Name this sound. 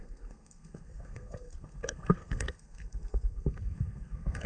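underwater ambience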